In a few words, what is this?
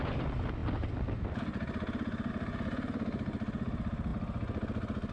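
motorcycle engine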